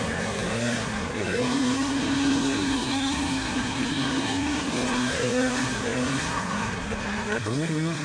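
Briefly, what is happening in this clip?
Snowmobile engine running under throttle, heard from the sled being ridden, the revs rising and falling over and over as the throttle is worked.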